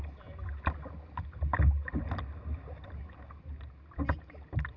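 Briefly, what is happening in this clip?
Jackson Dynamic Duo whitewater kayak being paddled.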